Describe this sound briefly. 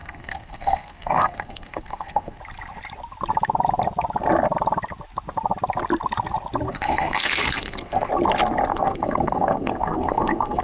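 Muffled gurgling and bubbling of lake water heard through a submerged action camera.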